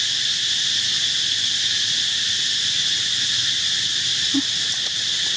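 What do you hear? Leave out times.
Steady chorus of insects: an unbroken high-pitched buzz that never lets up, with a few faint short low sounds now and then.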